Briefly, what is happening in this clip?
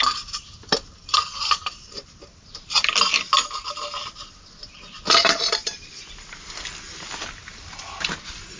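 Scattered metallic clinks and scrapes of hand tools on a truck's aluminum wheel hub as the hub cover is pried off and the hub cap bolts are handled.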